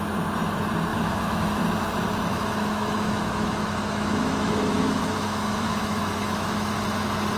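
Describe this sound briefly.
Diesel engine of a single-drum road roller running steadily as the machine drives over loose earth.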